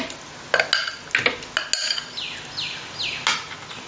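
Raw boneless chicken pieces tipped from a glass bowl into a plastic food processor bowl: a series of sharp clinks and knocks as the bowl taps the processor and the pieces drop in. A short run of faint falling chirps sounds in the middle.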